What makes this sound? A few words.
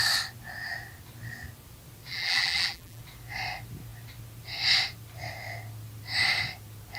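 breathing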